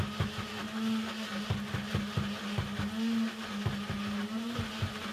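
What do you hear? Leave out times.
Electric countertop blender grinding dried chilli, chilli and ginger into a smooth paste: a steady motor hum with a fast rattle, its pitch wavering briefly a few times under the load.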